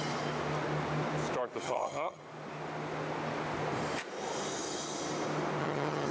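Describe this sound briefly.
Horizontal band saw running without cutting: a steady, loud motor hum and blade hiss, dipping briefly a few times.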